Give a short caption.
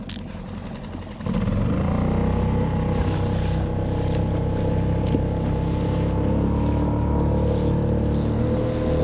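Solo skiff's outboard motor idling at low throttle with a few sharp clicks.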